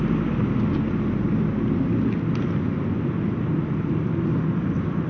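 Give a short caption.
Steady low background rumble with scattered small clicks and ticks.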